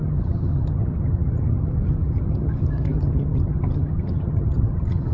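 A dog eating from a plastic tray, chewing with many irregular short clicks, over a steady low rumble.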